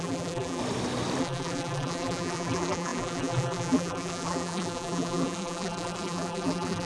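Muddy floodwater rushing across a road and spilling over its edge, a steady rushing noise. Under it a motorcycle engine runs as the bike rides through the water, its note changing and growing a little louder near the end.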